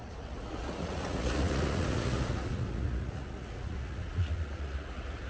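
Sea surf washing onto the shore, the hiss swelling about two seconds in and then easing, under a low rumble of wind on the microphone.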